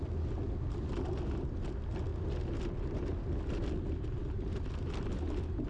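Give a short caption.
Wind rushing over the microphone of a camera on a bicycle being raced hard, with the bike rattling and clicking over rough ground.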